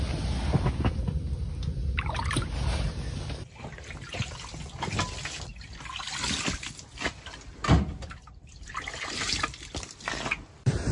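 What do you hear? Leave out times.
Meltwater and slush sloshing and trickling on the flooded ice floor of a hot tent, an irregular splashy noise.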